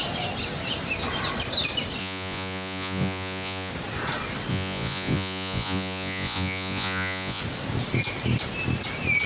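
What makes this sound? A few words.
clicking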